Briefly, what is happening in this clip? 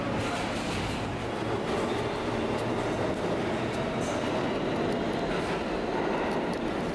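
New York City subway train running, heard from inside the car.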